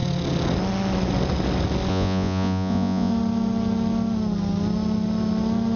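FPV drone's electric motors and propellers whining steadily up close. The pitch wavers and breaks up into a rougher sound for about two seconds, then settles again slightly higher.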